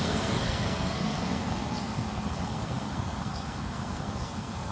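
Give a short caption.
A Mercedes-Benz E-Class wagon's engine and tyres fading to a low rumble as it drives away.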